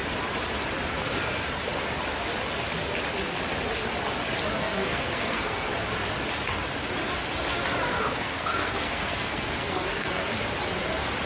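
Steady rushing of water in a polar bear's zoo pool, an even noise without distinct splashes, with faint voices in the background.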